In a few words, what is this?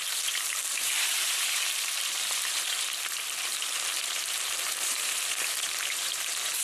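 frying onions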